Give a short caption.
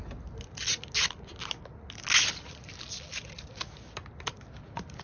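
A run of irregular crunching and crackling sounds.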